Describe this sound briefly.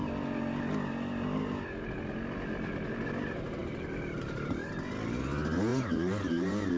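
Two-stroke enduro motorcycle engines (a KTM 150 and a Yamaha YZ125) at low speed on rough ground. The throttle is blipped again and again, so the pitch keeps climbing and dropping back rather than holding a steady note.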